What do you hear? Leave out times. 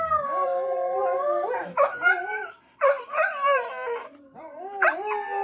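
Two pet dogs howling at a fire truck siren played back from a recorded video.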